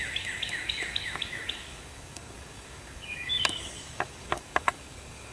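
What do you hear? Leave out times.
Woodland birdsong.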